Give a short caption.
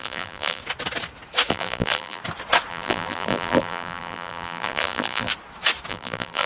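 Cordless brad nailer shooting brads into cedar fence pickets: a string of sharp snaps at uneven intervals.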